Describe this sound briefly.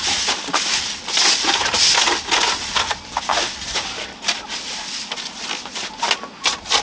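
Broom on a long pole brushing and scraping across a dry leaf-thatched roof and its bamboo rafters, sweeping down cobwebs: quick, irregular strokes of sharp rustling clicks.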